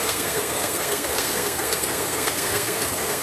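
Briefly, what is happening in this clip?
Five-colour Heidelberg Speedmaster SM 52 sheetfed offset press running: a steady, fast mechanical clatter with a constant hiss.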